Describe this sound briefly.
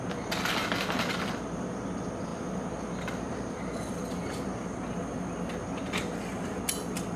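Handling noise from setting up a canvas truck awning.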